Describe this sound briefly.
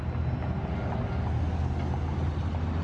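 Flatbed tow truck's engine running with its hydraulics working as the tilted rollback bed, carrying a wrecked SUV, is drawn back and lowered level. It is a steady low hum that shifts in pitch a few times.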